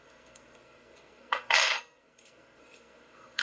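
Skateboard truck hardware handled while a wheel is taken off the axle: a click, then a short metallic clink-clatter about one and a half seconds in, and another click near the end.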